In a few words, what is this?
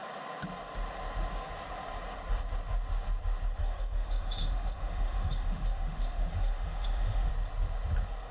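bolt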